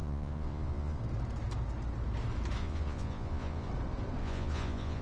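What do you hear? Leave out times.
Delivery step van driving, with a steady low engine hum and road noise filling the cab. Sharp knocks and rattles come now and then.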